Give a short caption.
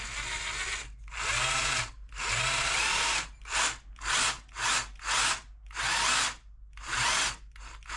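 Bosch GST 18V-LI cordless jigsaw motor, its housing opened up, run on its battery in repeated trigger pulls. Each pull whines up to speed and winds down.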